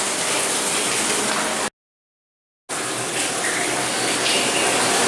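Steady rushing, water-like background noise with faint traces of voices. It cuts to total silence for about a second, about two seconds in, then resumes.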